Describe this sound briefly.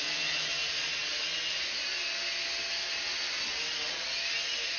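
J Perkins Twister toy quadcopter's small electric motors and propellers whining steadily in flight, the pitch wavering a little as the throttle changes.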